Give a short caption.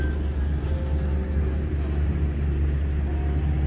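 Steady low rumble of a moving river cruise boat's engine, heard from on board.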